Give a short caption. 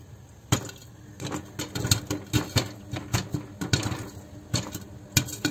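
Popcorn kernels popping in a covered pot, with the pops hitting a glass lid.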